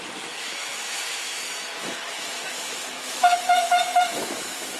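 Steady rumble of a passing train running along the line, with a short train horn blast of about a second, about three and a half seconds in.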